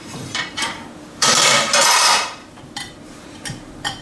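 Plates being handled in a kitchen: a few light knocks and clicks, and a rustling scrape of about a second near the middle.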